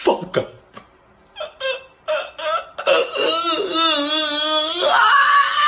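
A man crying out loud: short choked sobs, then a long wavering wail that jumps higher about two seconds later.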